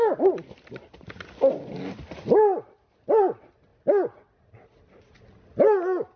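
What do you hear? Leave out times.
Black and tan coonhound barking.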